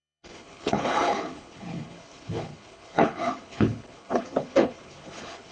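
Wooden boards being handled on a saw table: a short scraping slide of wood on the tabletop, then several sharp knocks as the boards are set down and butted against the fence.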